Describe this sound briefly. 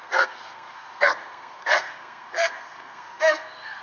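German Shepherd barking at a protection-training helper while held back on a line.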